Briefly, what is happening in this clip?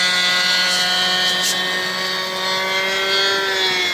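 Engine of a Seagull 40 radio-controlled model airplane running in flight, its pitch dropping and rising several times as the plane passes and changes throttle.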